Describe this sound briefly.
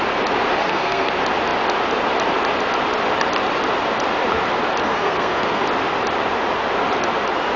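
Waves breaking on the shore in a steady rushing wash.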